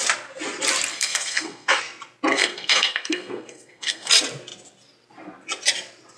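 Plastic packaging crinkling and rustling in irregular bursts as cotton swabs are taken out, with a sharp click about three seconds in and another just before the end.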